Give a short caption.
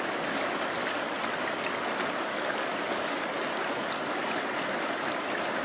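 Steady rushing of a flowing taiga river.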